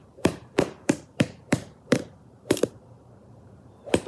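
Bare fists punching a padded freestanding punching bag: a fast run of sharp smacks, about three a second, then a pause and one more hit near the end.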